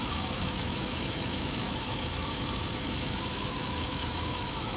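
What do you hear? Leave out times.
Industrial single-needle sewing machine running at a steady speed as it stitches along a length of fabric, a continuous even motor hum and needle drive.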